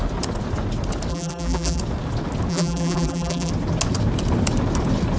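Typing on a low-profile white keyboard: irregular, quick key clicks over the steady hiss of rain.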